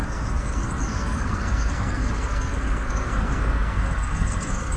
Bôrický park, Žilina, Slovensko
Just another corona saturday afternoon in city park.